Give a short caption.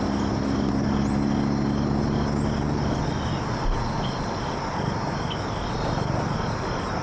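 Crickets chirping steadily in a regular pulsing rhythm over outdoor ambience.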